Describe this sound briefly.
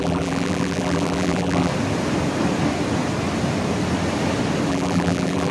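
Steady rushing of Changey Falls, a tall waterfall pouring into its pool.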